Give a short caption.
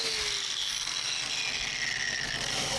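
Electric angle grinder cleaning paint and dirt off a steel plate and container corner to prepare it for welding. It runs in three stretches, winding down between them, and its whine wavers as the disc is pressed onto the steel.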